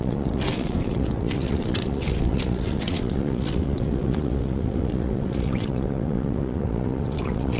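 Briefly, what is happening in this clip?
Steady low rush of sea surf and wind at a rocky shore.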